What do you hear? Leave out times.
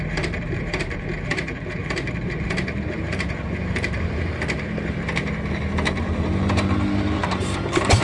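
1926 Economy hit-and-miss gas engine running, belt-driving a worm-gear reducer that turns a rotisserie spit: a steady run of evenly spaced clicks over a low drone that wavers in pitch.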